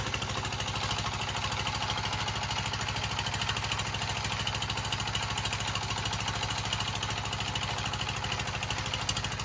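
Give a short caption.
Engine of a small wooden river ferry boat running steadily under way, heard from on board.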